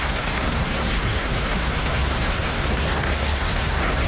El Barri Gòtic, Barcelona, Barcelona, España - Fountain at Plaça de la Mercè
Water recording made during World Listening Day.